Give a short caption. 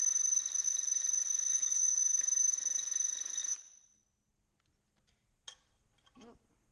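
Cordless drill boring into the aluminium of an ATV clutch side cover, with a steady high motor whine.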